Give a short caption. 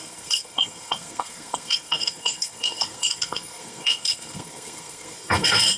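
A quick run of sharp clinks as a small spice bowl is tipped and tapped over a frying pan.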